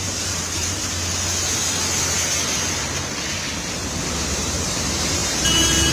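Rain and traffic on a flooded road: a steady hiss of rain and tyres spraying through standing water, over the low rumble of bus and car engines. A brief faint tone sounds about five seconds in.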